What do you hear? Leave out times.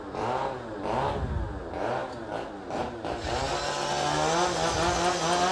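Chainsaw engine revving up and down over and over.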